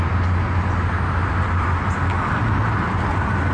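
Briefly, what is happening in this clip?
Outdoor urban background noise: a steady low hum under a continuous hiss.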